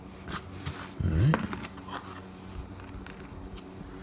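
Handling noise: scattered light clicks, scrapes and plastic packaging rustles as a small plastic-and-metal USB desk fan and its parts are picked up and fitted together.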